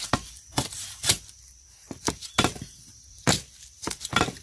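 A metal blade chopping into soil and roots at the base of a wild bamboo shoot to cut it out: a series of about ten sharp, uneven strikes.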